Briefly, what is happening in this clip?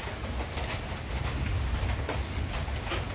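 Steady rain falling.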